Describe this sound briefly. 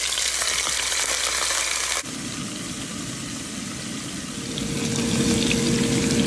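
Swordfish steaks sizzling as they pan-fry in oil.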